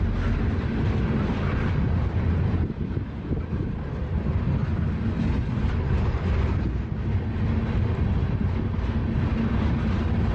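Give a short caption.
Railroad tank cars rolling past on steel wheels, a steady rumble with clickety-clack over the rail joints. In the latter part, the steady hum of a CN GE ET44AC diesel-electric locomotive's engine joins the rolling wheels as it approaches.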